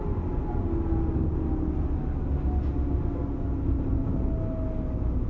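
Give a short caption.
JR 115 series electric multiple unit rumbling along the track, with rail-joint clicks scattered throughout.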